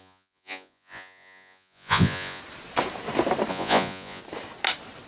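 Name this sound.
drill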